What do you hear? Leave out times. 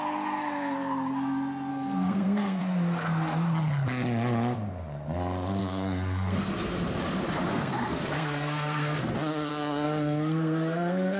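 Rally cars at full race pace, among them a BMW E30 3 Series sliding through a hairpin: engines revving hard and dropping back again and again with each gear change and corner. Tyres squeal through the bends.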